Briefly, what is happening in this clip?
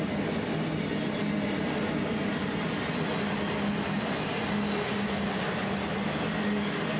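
Freight train of enclosed autorack cars rolling past: a steady, loud noise of steel wheels running on the rails.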